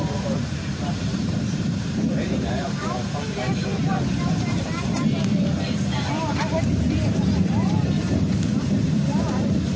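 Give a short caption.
Steady low rumble of a passenger train running, heard from inside the carriage as it pulls into a station, with people's voices faintly in the background.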